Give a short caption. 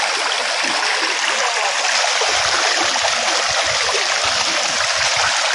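Fast-flowing, swollen muddy river rushing past steadily.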